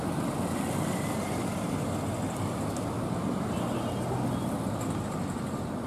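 Steady road traffic: cars and a motorbike passing with their engines running, over a low steady engine hum.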